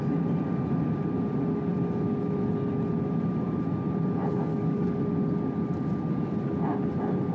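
Airbus A320 cabin noise on approach: a steady rush of engines and airflow with a constant hum-like tone running through it, as heard from a seat over the wing with the flaps extended.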